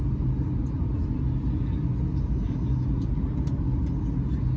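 Steady cabin noise inside a Boeing 737 MAX 8 on approach: a deep rumble of airflow and its CFM LEAP-1B engines, with a steady low hum.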